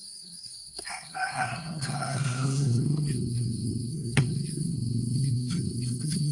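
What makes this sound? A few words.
rooster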